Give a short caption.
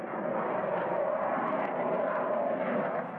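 F-16 fighter jet flying past overhead, its single jet engine giving a loud, steady roar that dips briefly a few times.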